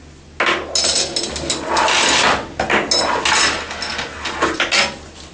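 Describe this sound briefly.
Scattered clicks and knocks from a parrot test enclosure as the apparatus and small metal tokens are handled.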